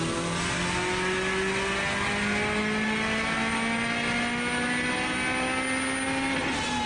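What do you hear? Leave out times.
Turbocharged Honda B20 four-cylinder in an Acura Integra making wide-open-throttle pulls on a chassis dyno.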